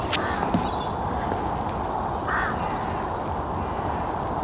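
Outdoor riverside ambience: a steady rush of wind and flowing water, with a few faint, short, high bird chirps and a brief noisy call about halfway through.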